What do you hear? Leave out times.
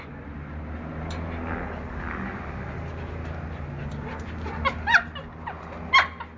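Dog whimpering and yipping at a gate.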